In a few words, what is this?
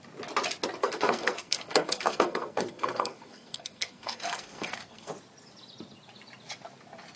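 marionette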